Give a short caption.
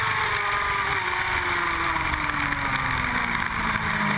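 Sport motorcycle engine heard from an onboard camera at speed, its pitch climbing and falling with the throttle through the corners.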